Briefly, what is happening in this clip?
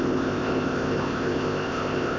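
Daegu Metro Line 2 subway train running through a tunnel: a steady rumble of wheels on rail and running noise, with a faint steady high whine over it.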